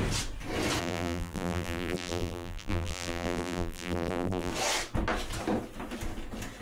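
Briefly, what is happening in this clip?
Washing machine being pushed and shuffled across the kitchen floor by hand: a run of irregular scrapes and knocks from its feet and cabinet.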